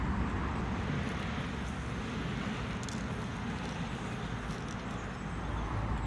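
Steady road traffic noise, an even rushing hum without breaks.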